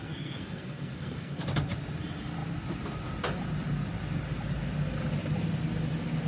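Road traffic passing a stopped car, heard from inside: motorcycles, a truck and minibuses going by over a steady low engine hum, with a couple of sharp clicks.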